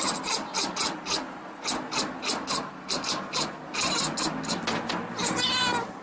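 Cat chattering at a bird it is watching: a quick run of short clicking chirps, about three or four a second, then one longer meowing call about five seconds in.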